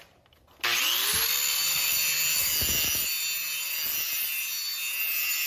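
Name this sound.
angle grinder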